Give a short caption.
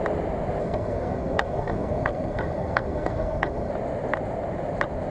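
Nissan Patrol 4x4 on tractor tyres revving as it ploughs through flooded marsh and deep mud, water splashing and churning around the wheels.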